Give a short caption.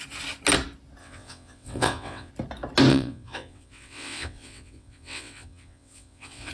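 Solex R40 brass disc detainer padlock handled open: its shackle and body give scattered metal clicks and knocks.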